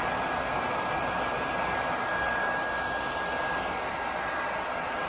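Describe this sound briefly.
Hand-held hair dryer blowing steadily, a rush of air with a thin steady whine over it, aimed at the hairline to dry the glue under a lace frontal.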